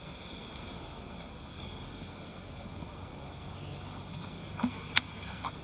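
Forest ambience: a steady hiss with a thin high-pitched whine, a few faint high chirps, and three sharp clicks in quick succession about four and a half to five and a half seconds in, the middle one the loudest.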